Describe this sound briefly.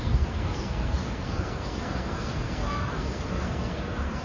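Steady outdoor background noise with a low rumble, and faint bird calls scattered through it.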